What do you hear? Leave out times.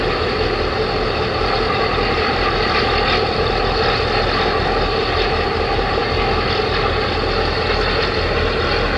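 Steady drone of heavy diesel engines, unchanging, with a deep rumble and a constant hum over it.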